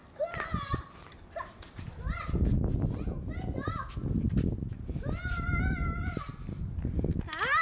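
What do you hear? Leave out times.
Young children squealing and calling out in play, in short high voices that rise and fall, with a few long drawn-out shrieks. A low rumble on the microphone comes and goes.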